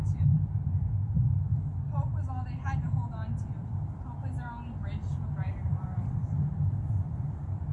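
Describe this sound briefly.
A young reader's voice speaking a text aloud, faint and in short phrases, over a steady low rumble that is the loudest sound throughout.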